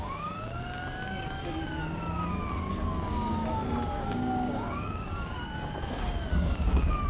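Police car siren on wail, its pitch rising quickly and then falling slowly about every four and a half seconds, over the patrol car's engine and road rumble, which grows louder near the end.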